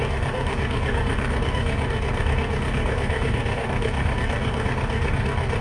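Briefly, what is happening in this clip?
A steady engine drone running evenly and unchanged throughout.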